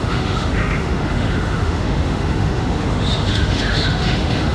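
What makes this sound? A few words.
hawk-cuckoo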